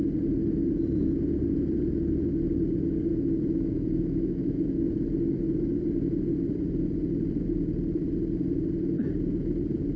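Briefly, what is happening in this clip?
Steady low rumble of a street go-kart on the move: small engine running, with road and wind noise.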